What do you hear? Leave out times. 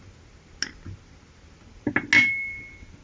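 Scattered sharp taps and clinks of kitchen utensils against bowls while flour is sifted into cake batter.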